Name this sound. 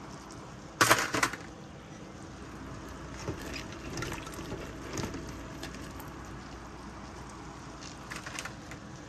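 kitchen tongs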